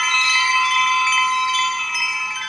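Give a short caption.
Chime-like ringing tones at many pitches sounding together and slowly fading away.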